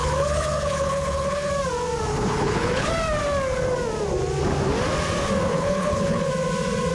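Drift cars sliding through a corner, engines held at high revs with screeching tyres. One sustained, wavering note rises about two and a half seconds in, dips, then settles, over a low rumble.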